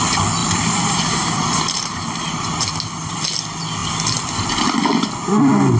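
Male lion giving a short low call near the end, its pitch bending up and down, over a steady background hiss with scattered sharp clicks.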